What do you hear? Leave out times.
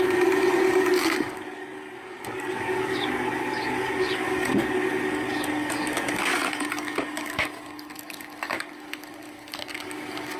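Screw-type cone log splitter driving its threaded cone into pine rounds: the machine hums steadily while the wood splits with repeated sharp cracks and splintering.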